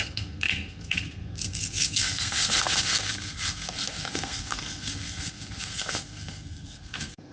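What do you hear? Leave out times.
Panko breadcrumbs sprinkled by hand over a raw egg on a ceramic plate.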